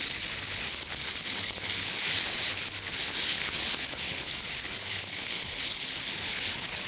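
Thin chicken strips and sliced button mushrooms sizzling steadily in a little olive oil in a frying pan over high heat, being stirred with a silicone spatula.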